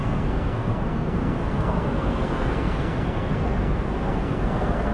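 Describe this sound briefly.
Busy city street ambience.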